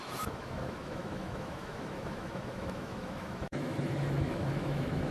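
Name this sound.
backup alarm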